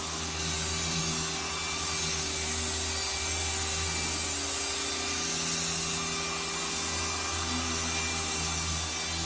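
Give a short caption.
Machine polisher with a foam pad running steadily on black car paint, working polish into the clear coat to remove holograms.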